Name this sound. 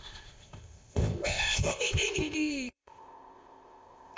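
goat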